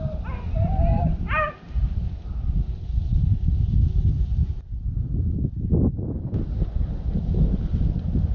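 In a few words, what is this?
beagle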